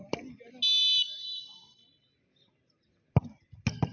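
A referee's whistle blown once in a short, loud blast to signal a penalty kick, then, a couple of seconds later, the thud of the football being kicked, with another knock about half a second after it as the ball reaches the goal.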